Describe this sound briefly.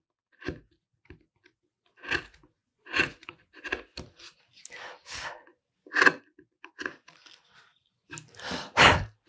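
A #3, 6 mm carving gouge pushed by hand through mahogany, paring off a corner to round it: a series of short, irregular crisp slicing cuts with brief pauses between.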